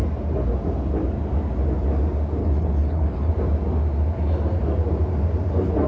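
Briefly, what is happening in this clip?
Cabin noise of a Metro Cammell M-Train EMU running on the MTR Kwun Tong Line.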